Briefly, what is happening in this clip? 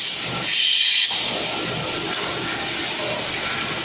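Horizontal double-ended drum seamer running as it seams the ends onto a 20–35 litre steel drum, a steady mechanical running noise from the machine.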